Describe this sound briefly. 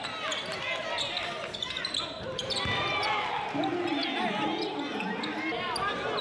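Live basketball game sound in a gym: crowd and player voices, a basketball bouncing on the hardwood court, and sneakers squeaking on the floor.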